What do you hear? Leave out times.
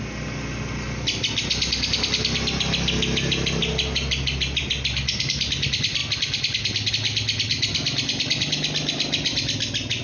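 Fischer's lovebird giving a long 'ngekek' chatter.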